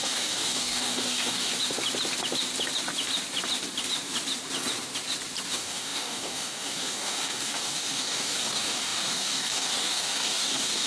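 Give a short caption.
Bird calls.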